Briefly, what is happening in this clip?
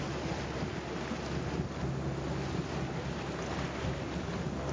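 Tour boat running steadily under way, its engine a low steady hum beneath the rush of waves against the hull and wind buffeting the microphone.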